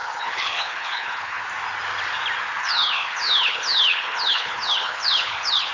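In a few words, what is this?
bird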